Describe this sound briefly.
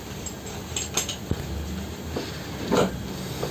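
Wooden marking gauges with brass fittings being handled and set down, making a few scattered light clicks and knocks.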